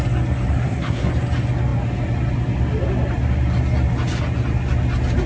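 An Australian Cattle Dog panting, over a steady low hum.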